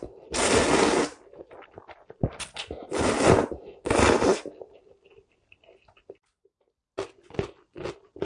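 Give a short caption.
Close-up eating of ramyeon.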